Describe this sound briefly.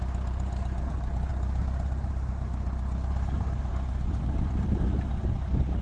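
Tractor diesel engine running steadily while it pulls a seed drill through the soil.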